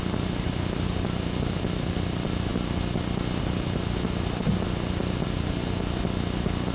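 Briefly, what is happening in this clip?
Steady low electrical hum and hiss of an old analogue camcorder recording, with faint irregular clicks and crackles scattered throughout.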